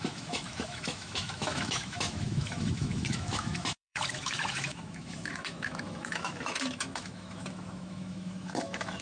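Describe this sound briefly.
Water sloshing and splashing in a metal basin as live sea snails are rubbed and washed by hand. Many sharp clicks and knocks run through it, with louder spells of splashing now and then.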